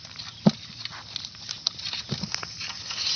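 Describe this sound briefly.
Snail shells clicking and clattering against each other as a hand rummages through a basin of snails and small fish, with a few sharper knocks.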